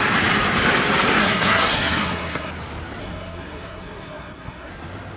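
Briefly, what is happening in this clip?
Steam-hauled passenger train rolling out of a station: a steady running noise of the coaches on the track.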